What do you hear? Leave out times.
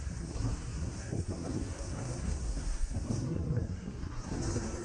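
Mountain bike riding over a rough dirt and rock trail: wind buffeting the microphone, tyres rumbling over the ground, and the bike rattling and knocking over bumps.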